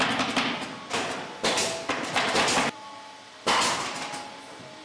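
Workshop clatter from wooden sofa frames being handled: a quick run of knocks, then several loud bursts of knocking and rasping, each about half a second long, with a pause near the end.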